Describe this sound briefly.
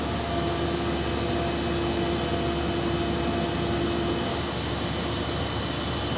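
Steady machine hum and whir of a blown-film plastic extrusion line running, with a few thin whining tones over it. The mix of the noise changes abruptly a few times.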